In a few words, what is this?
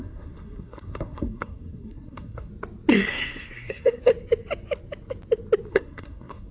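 kitten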